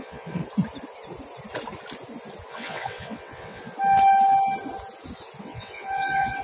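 A vehicle horn sounds twice, a long steady honk followed by a shorter one at the same pitch.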